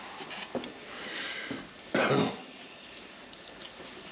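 A single short cough about two seconds in, over a few faint clicks and taps of a screwdriver against the oven's metal frame.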